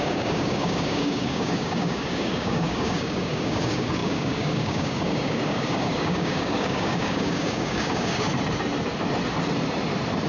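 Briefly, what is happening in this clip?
EF66 electric locomotive hauling a container freight train through at speed.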